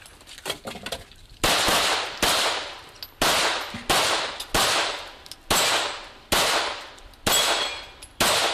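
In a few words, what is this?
pistol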